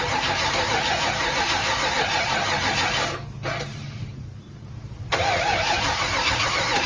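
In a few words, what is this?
V8 engine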